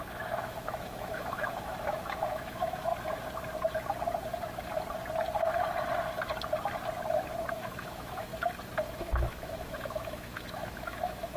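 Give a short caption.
Muffled underwater sound of shallow sea water heard through a submerged camera: a steady watery crackle and swish.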